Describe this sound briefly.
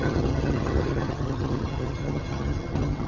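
Train running on the track: a steady, continuous rumble.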